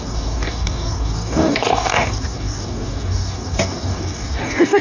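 Steady high-pitched insect chirring, with a few light clicks while a hook is worked out of a caught bass's mouth by hand. A short burst of voice comes near the end.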